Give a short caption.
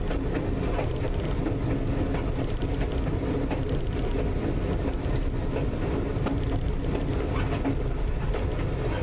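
North Shore Line 749, an electric interurban car, running along the track, heard from inside the car: a steady low rumble of wheels on rail, with scattered clicks as the wheels cross rail joints and switches.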